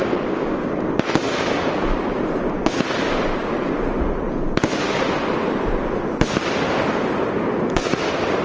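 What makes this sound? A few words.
firework battery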